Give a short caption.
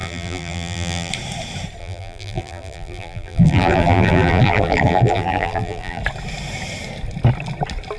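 Scuba diver breathing through a regulator underwater.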